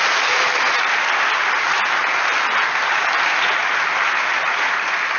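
Audience applauding a speaker's introduction, steady and then tapering off near the end.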